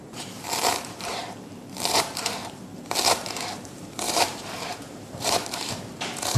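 Chef's knife chopping fresh dill on a plastic cutting board: slow, even cuts about a second apart, each a short crisp crunch.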